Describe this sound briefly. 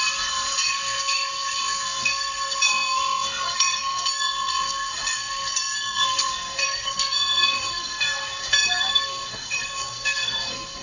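Standing steam locomotive hissing steadily, with several steady whistling tones running through the hiss.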